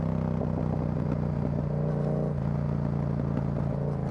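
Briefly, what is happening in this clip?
Yamaha XSR700's 689 cc parallel-twin engine through an Akrapovic carbon full exhaust with the dB killer removed, heard on the move at road speed.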